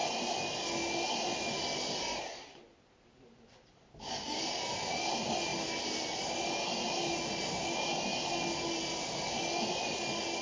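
Handheld electric sander running steadily against a plywood boat hull, rounding the bow to a curve. It is switched off about two seconds in, winds down, and starts again suddenly about two seconds later.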